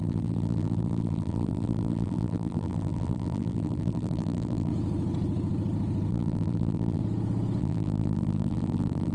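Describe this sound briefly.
Cruiser motorcycle engine running while riding, its note rising and falling several times as the rider speeds up and slows down.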